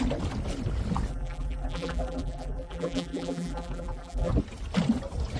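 Wind buffeting the microphone over small waves lapping against the hull of an open fishing boat, with a louder thump about four and a half seconds in.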